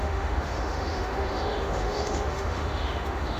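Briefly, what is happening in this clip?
Small songbirds chirping and twittering in short, scattered high phrases, over a steady low rumble of background noise.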